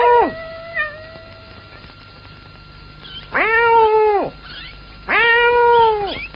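A cat meowing: the tail end of one meow, then two long meows, each about a second long and rising then falling in pitch, about a second and a half apart.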